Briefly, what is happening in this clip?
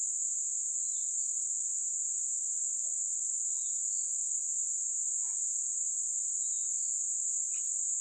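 Steady, high-pitched insect chorus, unbroken throughout.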